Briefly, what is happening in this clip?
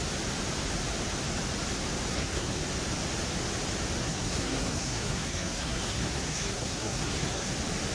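The Rhine Falls at close range: heavy whitewater pouring over rock, a dense, steady rush of falling water that does not change.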